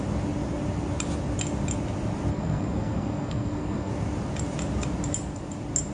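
Glass stirring rod tapping and scraping against the inside of a glass round-bottom flask as it breaks up clumps of solidified trimeristin in acetone: scattered light clinks, more frequent and sharper in the last couple of seconds. A steady low hum runs underneath.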